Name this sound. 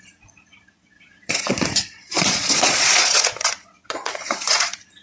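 plastic bag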